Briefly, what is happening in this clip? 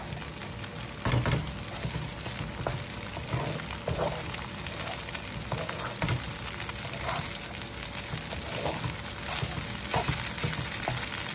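Noodles, vegetables and eggs sizzling in a hot wok while a wooden spatula stirs and scrapes through them.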